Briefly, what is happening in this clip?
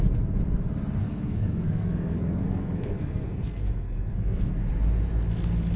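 Car being driven slowly along a town street, heard from inside the cabin.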